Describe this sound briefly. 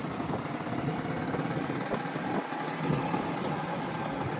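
Motorcycle engine running while riding along, with wind rushing over the microphone.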